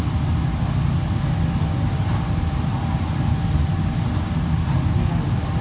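Steady low machine rumble of a working commercial kitchen, with a thin steady hum over it.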